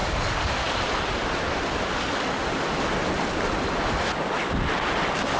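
Sea waves surging and washing over granite rocks at the water's edge, a steady rushing wash, with wind buffeting the microphone. A short low thump about four and a half seconds in.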